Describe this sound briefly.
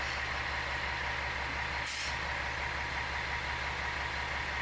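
Single-car diesel railcar idling at a station platform.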